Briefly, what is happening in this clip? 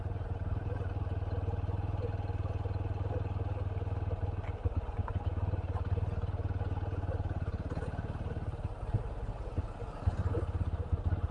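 Motorcycle engine running steadily as the bike rides along, with a constant low hum.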